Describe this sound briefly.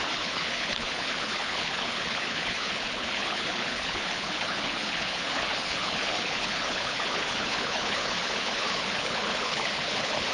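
Shallow river water rushing over a stony riffle: a steady, even rush with no breaks.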